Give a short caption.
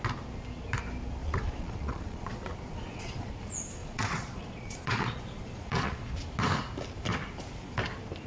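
A basketball bouncing on a hard outdoor court: a run of sharp, separate thuds at irregular intervals, some coming in quick twos and threes.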